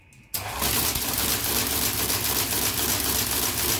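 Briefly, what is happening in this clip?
1956 Olivetti Tetractys electromechanical printing calculator, running with its body off: a few key clicks.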